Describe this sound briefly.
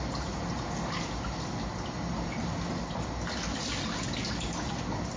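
Kitchen tap running in a thin steady stream, water splashing over hands and dripping into a basin of water as eggs are scrubbed with a sponge, with a few brief clicks and splashes.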